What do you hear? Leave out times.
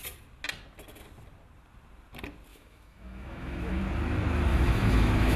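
Scattered light metallic clinks as silver Torah breastplates and their chains are handled.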